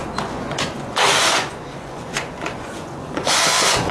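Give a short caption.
20V cordless drill boring a one-inch auger bit into a wooden beam: a few short bursts on the trigger.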